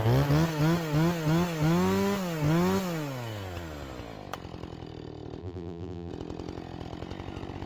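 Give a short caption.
Husqvarna 445 50cc two-stroke chainsaw revved in a series of quick throttle blips, dropping back to a lower idle between them.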